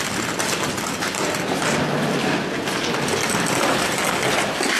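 Passengers boarding a standing train: footsteps and rolling suitcase wheels clicking and scraping on a gritty, snowy platform, over the low steady hum of the train.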